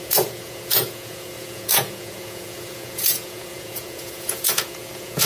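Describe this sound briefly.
Sharp metallic clicks, about a dozen at uneven intervals, as small steel parts (paper clips, washers, nuts) snap onto a neodymium ring-magnet and steel-washer array.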